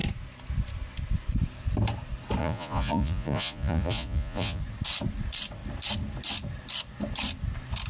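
Hand ratchet wrench clicking in repeated short strokes as a brake caliper bolt is run in. The strokes are sparse at first, then come about twice a second.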